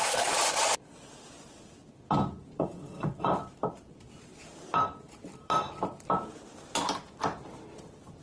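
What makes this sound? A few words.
brake rotor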